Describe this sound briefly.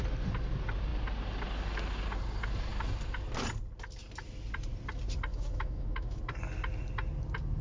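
A truck's diesel engine running.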